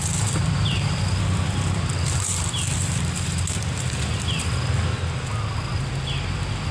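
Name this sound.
bird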